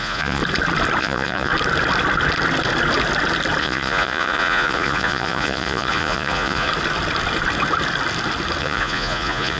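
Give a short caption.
Underwater sound on a scuba dive, heard through the camera housing: a steady hiss and crackle of the sea, with the diver's regulator breathing now and then.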